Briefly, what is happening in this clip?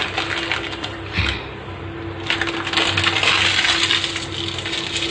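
A steel tablespoon clinking and tapping against a glass bowl as dry mango powder is spooned in: a scatter of sharp metallic clicks.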